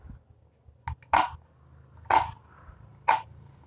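Kitchen knife chopping peeled beetroot on a wooden cutting board: three sharp knocks of the blade striking the board, about a second apart, with a few lighter taps before them.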